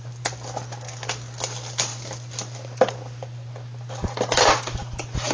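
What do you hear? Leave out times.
Trading card foil packs being torn open and their wrappers crinkled.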